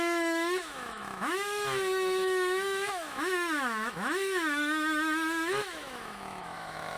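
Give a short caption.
Gasoline chainsaw cutting into a tree stump and its roots.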